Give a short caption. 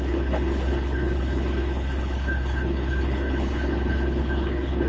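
Truck-mounted borewell drilling rig running steadily under load, its engine and drilling machinery giving a constant drone with a steady high whine. Compressed air is blowing water and rock cuttings up out of the borehole.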